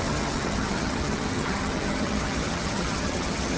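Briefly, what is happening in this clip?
Stone flour mill (atta chakki) plant running: the motors and grinding stones make a loud, steady machine hum with a low drone and no change in pace.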